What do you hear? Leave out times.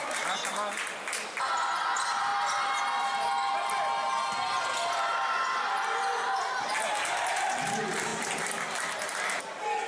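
Basketball being dribbled on a hardwood court during play, the bounces echoing in a large gym. Voices in the hall run under it.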